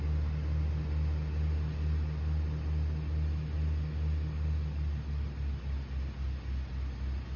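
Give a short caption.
Propeller aircraft engine droning steadily, heard from inside the cabin, with a regular throbbing beat in the drone.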